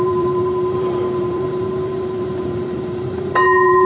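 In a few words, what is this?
singing bowl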